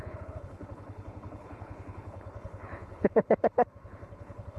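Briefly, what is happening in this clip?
Motor scooter engine idling with a steady fast pulse.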